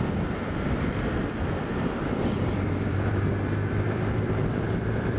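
Honda CG Titan motorcycle's single-cylinder engine running at steady cruising speed, under heavy wind rush on a helmet-mounted camera. About halfway through a steadier low hum grows stronger.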